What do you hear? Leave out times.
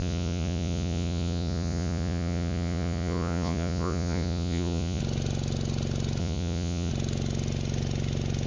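Small gasoline engine of a gold-prospecting suction dredge running at a steady speed and driving its pump, with water splashing out of the sluice box.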